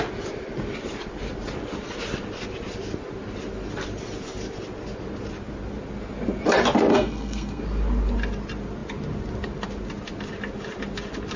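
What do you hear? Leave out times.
Hand-handling noises on a printer's fuser assembly: scattered small clicks and light scrapes as fingers work the thermistors and their wiring. There is a sharp click early on.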